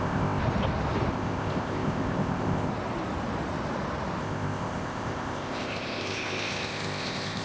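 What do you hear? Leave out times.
Steady expressway traffic noise: cars and trucks passing on the highway below, with a low engine hum throughout.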